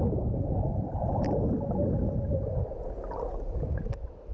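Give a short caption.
Deep, muffled rumble of churning sea water and bubbles, heard with the microphone underwater, with scattered sharp clicks and ticks.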